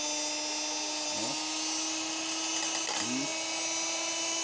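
Scarlett Super electric hand mixer running with its beaters spinning in the air: a steady motor whine, with a sharp click about three seconds in. The repaired mixer is working again.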